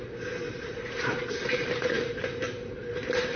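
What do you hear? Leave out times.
Aluminium foil crinkling and rustling in irregular bursts as a foil-wrapped rack of beef ribs is peeled open by hand.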